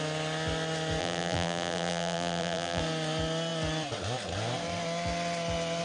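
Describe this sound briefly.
Large two-stroke chainsaw running at full revs while cutting into a tree trunk.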